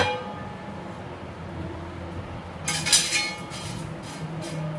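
Metal cookware clinking as a frying pan is handled at a kitchen sink: a ringing clink at the start, then a quick cluster of clanks about three seconds in, over a faint steady low hum.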